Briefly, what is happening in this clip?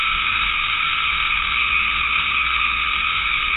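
Evening animal chorus played back in slow motion: a steady, dense drone of many overlapping calls that never breaks.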